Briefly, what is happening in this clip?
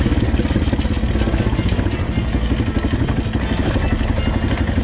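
ATV (quad bike) engine running steadily under throttle with a fast, even pulse while it is ridden over a rocky dirt trail.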